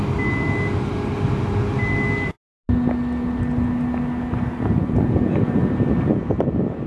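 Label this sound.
reversing alarm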